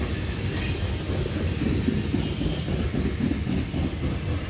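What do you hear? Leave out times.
BNSF coal train's loaded-freight gondola cars rolling past close by.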